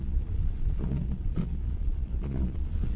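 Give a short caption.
Ford EcoSport driving on wet roads in the rain: a steady low rumble of road and engine noise, with many short knocks and taps scattered throughout.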